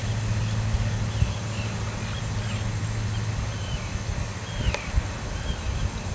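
Scattered faint bird chirps, short calls that fall in pitch, over a steady low hum with occasional low thumps.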